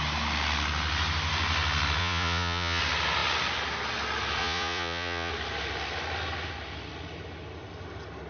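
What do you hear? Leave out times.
Propeller engines of an amphibious water bomber droning steadily.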